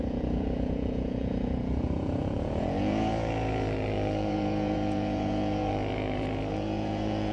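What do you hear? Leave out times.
ATV engine running continuously while being ridden through snow, with the revs rising and falling.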